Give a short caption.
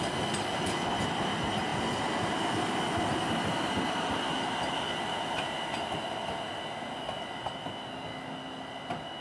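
Articulated light rail car passing on street-running jointed track.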